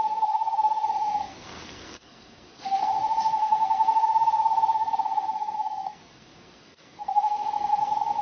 A screech owl I recorded in my backyard, late at night. Very low ambient sounds. Beautiful creature.
bird, birds, field-recording, nature, night, owl, screach, screech, screech-owl, summer